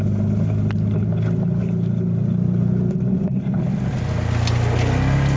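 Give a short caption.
Off-road vehicle engine running steadily at crawling speed, with scattered snaps and scrapes of brush against the machine.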